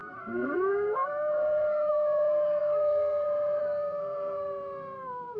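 Arctic wolves howling, several howls overlapping. One long howl rises about half a second in, holds a steady pitch for several seconds, then drops to a lower note near the end.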